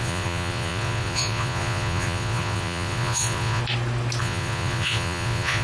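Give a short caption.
Metal spoon clinking against a ceramic bowl of cereal in milk: about six light, separate clinks as it stirs and scoops, over a steady low hum.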